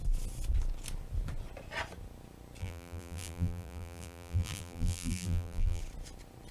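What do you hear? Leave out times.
A trading card in a clear rigid plastic holder handled close to the microphone: scattered clicks, rubs and short scrapes of plastic against plastic and fingers.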